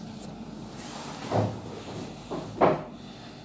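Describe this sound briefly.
Handling noise and rustling as a camera is set in place by hand and a man settles back into his seat.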